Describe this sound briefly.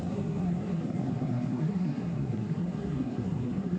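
Steady drone of an airliner's jet engines and rushing air, heard inside the passenger cabin.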